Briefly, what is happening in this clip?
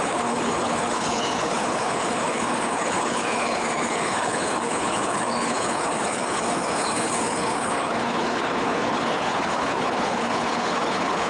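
N700-series Shinkansen trains moving along a station platform: a steady, loud rolling and running noise, with a steady low hum through most of it.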